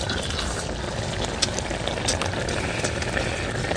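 A person eating frog meat by hand: wet chewing, sucking and lip-smacking, heard as irregular small clicks over a steady hiss.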